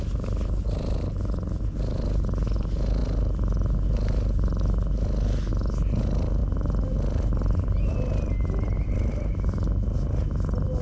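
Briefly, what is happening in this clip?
Orange tabby cat purring steadily and continuously while being stroked on the head.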